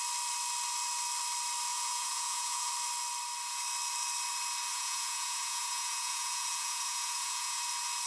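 Metal lathe running steadily with a high-pitched whine as it turns a cast brass hammer head, dipping slightly partway through and fading out at the end.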